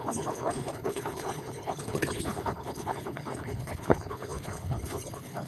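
Kangal shepherd dogs panting steadily, with one sharp click about four seconds in.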